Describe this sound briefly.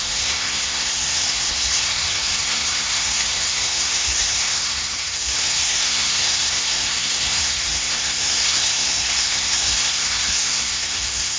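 Julienned burdock root and carrot sizzling in a hot frying pan as they are stir-fried.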